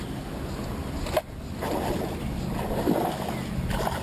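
Water lapping against a bass boat's hull under a steady low hum, with one sharp click about one and a half seconds in.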